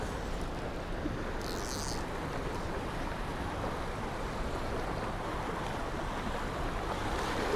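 Steady rush of river water running through rapids, with a brief high rasp about two seconds in.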